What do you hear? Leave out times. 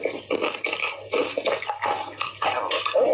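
Ice coated in matcha powder being bitten and chewed.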